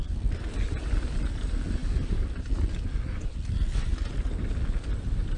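Wind buffeting the microphone as a YT Jeffsy mountain bike speeds down a dirt trail, over a steady low rumble of tyres on the ground. A few short clicks and rattles come from the bike as it hits bumps.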